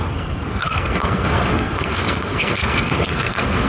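A person chewing the tail and stinger of a dried scorpion: a few small, scattered crunches, one about a second in and several more from about two to three and a half seconds.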